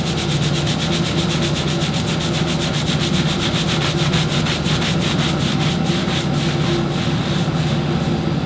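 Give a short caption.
Fingertips scrubbing a thick shampoo lather into a client's hair and scalp.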